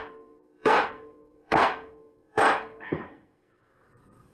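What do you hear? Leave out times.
Hammer blows on a turned steel forming die, driving a ring of metal tube down over it to shape a rope thimble.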